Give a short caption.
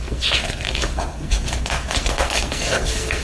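Pages of a picture book being turned by hand: a run of quiet paper rustles and small clicks.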